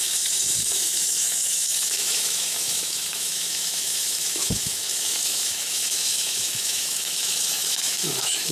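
Flour-dredged sardines frying in olive oil in a frying pan: a steady sizzle, with a single light knock about halfway through and a few small clicks near the end.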